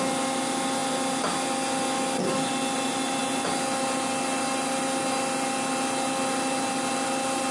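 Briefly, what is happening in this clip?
Steady machine hum with several whining tones.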